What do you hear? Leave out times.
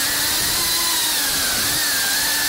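GEPRC CineLog 35 FPV cinewhoop drone in flight: its brushless motors and ducted propellers whine loudly, heard close up from the camera on board, over a steady hiss.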